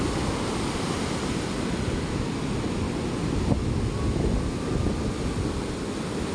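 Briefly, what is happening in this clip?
Ocean waves breaking and washing up a sand beach: a steady rush of surf that swells a little as individual waves come in.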